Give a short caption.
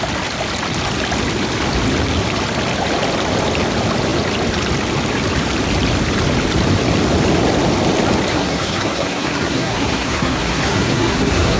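Lake waves breaking on a rocky shore.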